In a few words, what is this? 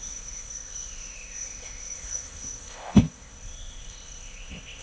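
crickets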